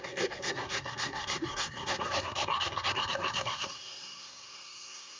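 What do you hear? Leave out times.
Hand-shaping a hardwood axe handle.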